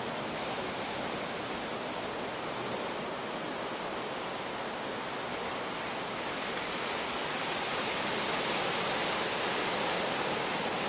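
Heavy Gulf of Mexico surf, raised by hurricane swell, breaking and washing over the shallows: a steady rushing hiss of foaming water that swells a little past the middle.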